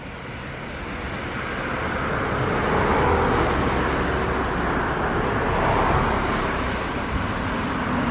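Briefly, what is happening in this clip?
Road traffic: a car passes.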